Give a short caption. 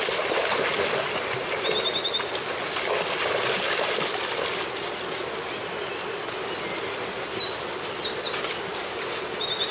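Shallow river running steadily over stones, with small birds chirping in short high phrases in three spells.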